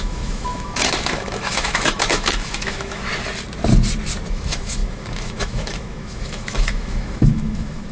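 A deck of oracle cards being shuffled and handled: irregular card flicks, clicks and rustles, with two dull knocks, one about halfway and one near the end.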